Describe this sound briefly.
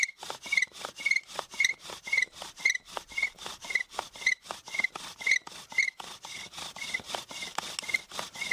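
Bow drill at work: a wooden spindle spinning back and forth in a notch of a wooden hearth board, grinding in a steady rhythm with a squeak on each bow stroke, as the friction builds hot char dust toward an ember.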